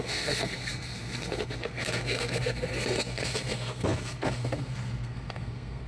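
A shipping box being opened by hand: cardboard and plastic packaging crackling, rustling and scraping, with a couple of sharp snaps about three and a half seconds in, before the handling stops near the end.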